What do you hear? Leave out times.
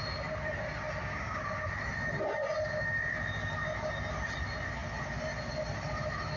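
Inside a moving NJ Transit bi-level passenger car.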